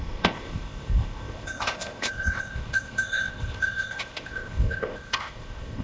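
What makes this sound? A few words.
animal bell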